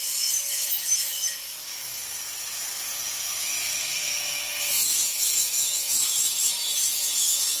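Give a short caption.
Angle grinder grinding the steel frame of a welded iron gate: a loud, steady grind.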